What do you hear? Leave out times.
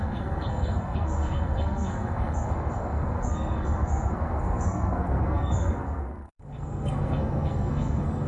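Outdoor background of a steady low rumble.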